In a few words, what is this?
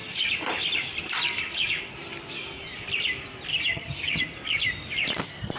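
bird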